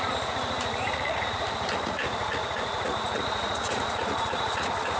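Hand screwdriver working a Phillips screw into a metal wall-pack light housing: a string of sharp, irregular clicks, about three a second, starting about two seconds in. The screws' Phillips heads are stripping. A steady low hum runs underneath.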